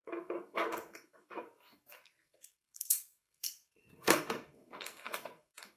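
Plastic Lego bricks clicking and clattering as they are pressed together in the hands and picked from a loose pile on a tabletop, in irregular bursts with the loudest clatter about four seconds in.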